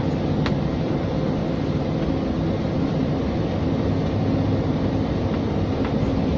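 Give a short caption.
Scania G460 truck heard from inside the cab while driving with a heavy load: the diesel engine runs steadily with tyre and road noise and a few light clicks and rattles.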